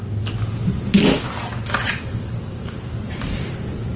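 Small scissors cutting a piece off a roll of washi tape: a few light clicks and one sharper snip about a second in, then soft paper and tape handling.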